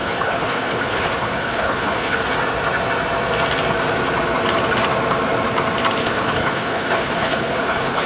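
Bridgeport vertical knee mill running with its spindle motor turning: a steady machine hum with several constant tones.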